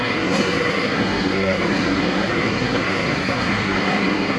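Steady low hum of funicular station machinery, several steady tones over an even hiss, unchanging throughout.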